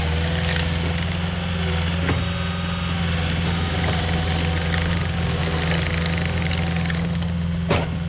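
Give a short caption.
Cat 259 compact track loader's diesel engine running at a steady speed while the machine drives on gravel, with a few sharp knocks.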